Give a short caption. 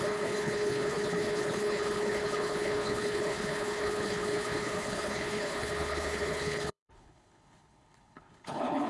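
Electric drive motors and gearing of a BODE 60 VP welding turntable running, a steady motor whine with several tones as the table tilts and turns.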